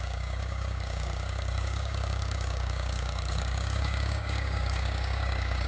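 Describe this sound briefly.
Diesel farm tractor engine running steadily while it pulls a rotary disc plough through the soil.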